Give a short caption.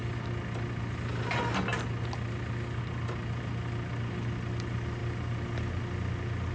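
JCB telehandler's diesel engine idling steadily while its forks handle a freshly sawn cedar slab.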